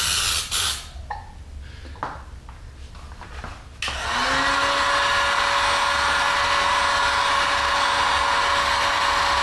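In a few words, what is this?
heat gun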